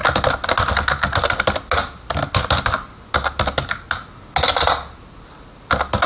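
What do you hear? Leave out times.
Typing on a computer keyboard.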